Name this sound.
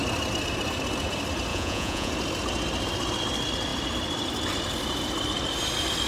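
diesel locomotive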